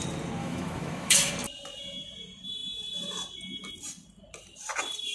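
A steady rushing noise with one sharp clink about a second in, then a sudden drop to a quieter track: a steady high-pitched tone with light scrapes of a spatula in a steel kadhai of hot jaggery syrup.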